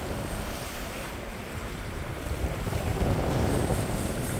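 Wind buffeting the microphone over the low rumble of a game-fishing boat's engines, with water churning and rushing at the stern. The churning grows louder a little past halfway through.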